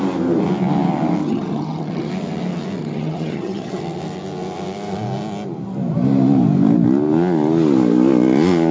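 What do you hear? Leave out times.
Racing motorcycles with standard underbone (bebek) engines revving hard on a dirt track, several engines at once, the pitch climbing and dropping again and again with throttle and gear changes.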